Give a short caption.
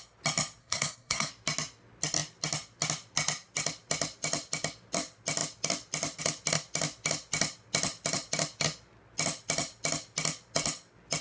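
A wooden drumstick drummed on a tabletop.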